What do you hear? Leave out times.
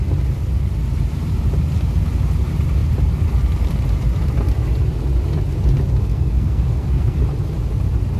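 Vehicle driving on a wet dirt road in rain, heard from inside the cabin.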